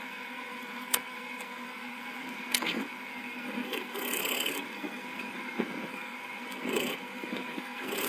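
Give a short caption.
Small metal bench vise being loosened and retightened on a thin wooden strip: scattered light clicks and knocks of metal and wood over a steady background hum.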